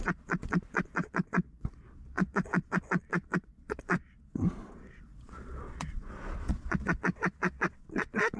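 Mallard duck call blown in three quick runs of hen-mallard quacks, about six quacks a second, the last run the longest. It is calling to ducks to bring them in over the decoy spread.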